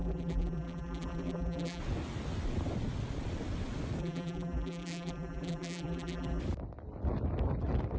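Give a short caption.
Strong blizzard wind blowing, with gusts buffeting the microphone.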